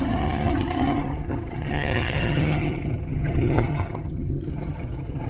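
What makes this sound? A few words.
RC car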